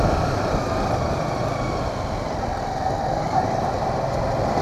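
Motorcycle engine running steadily at low road speed, heard close up from the rider's seat.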